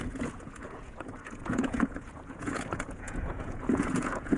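Woven bamboo fish trap knocking and rattling against a bucket as the catch is worked out of it by hand, a run of short knocks with the loudest about two seconds and four seconds in.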